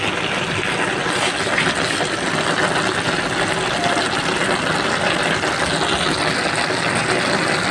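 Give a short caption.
Steady low background noise, an even hum and hiss with no distinct events.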